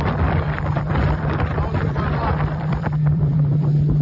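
Honda outboard engine running steadily at speed, a constant low drone, with wind buffeting the microphone and water rushing along the hull of the inflatable boat.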